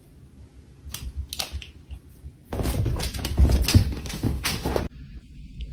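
Rustling and crinkling: a few sharp crackles, then a dense stretch of crackling lasting about two seconds that cuts off suddenly.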